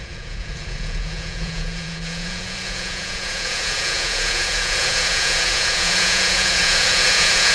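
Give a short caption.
Porsche 911 (996) flat-six engine driving at speed.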